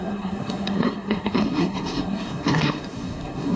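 Hard plastic clock-face casing being handled against a fan, giving a few sharp clicks and knocks. One comes about a second in, and the loudest pair about two and a half seconds in, over a low steady hum.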